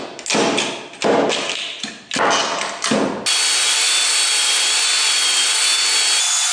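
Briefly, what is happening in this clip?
Woodworking power tools running in turn. First come steady machine runs, including a plunge router cutting a circular groove in plywood with a circle jig.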